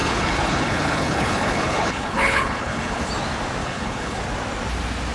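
Steady road traffic noise, with one short vehicle horn toot about two seconds in.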